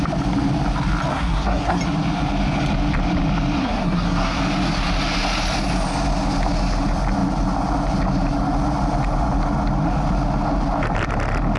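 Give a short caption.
A motor vehicle running steadily.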